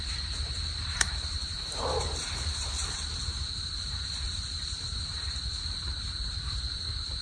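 A steady, high-pitched chorus of night insects. There is a single sharp click about a second in and a brief faint low sound about a second later.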